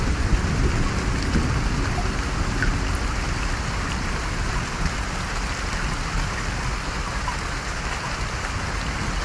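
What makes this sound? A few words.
rain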